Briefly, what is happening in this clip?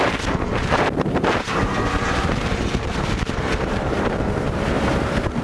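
Yamaha motorcycle engine running at road speed, its pitch rising and falling with the throttle, under heavy wind noise on the microphone.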